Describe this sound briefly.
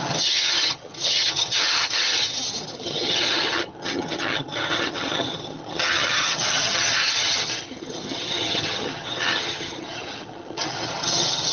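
Sandpaper rubbing against a wooden baluster spinning on a wood lathe: a hissing scratch that swells and fades in uneven strokes as the hand moves along the piece, over a steady low hum.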